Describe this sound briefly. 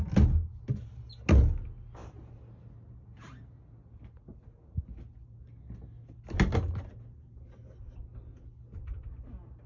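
Wooden cabinet doors in a travel trailer being shut.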